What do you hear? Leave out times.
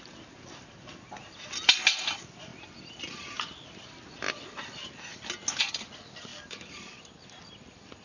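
Karela pakoras deep-frying in oil in an aluminium kadai, sizzling steadily.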